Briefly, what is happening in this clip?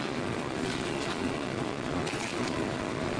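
Steady hum of a fan or cooling unit, with a few light clicks and knocks of a knife and meat on a cutting board as fat is trimmed off a beef roast.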